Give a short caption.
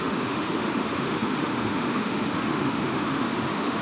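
Water of a mountain stream flowing over rocks: a steady, unbroken rushing.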